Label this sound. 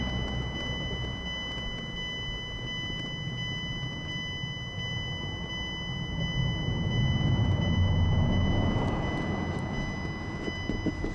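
car warning chime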